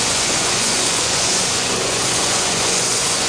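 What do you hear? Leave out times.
Eurocopter EC135 twin-turbine helicopter running on the ground with its rotor turning ahead of lift-off.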